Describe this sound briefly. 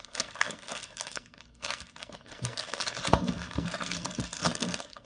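Clear plastic wrapping crinkling as it is pulled off a new 4x4 speed cube by hand.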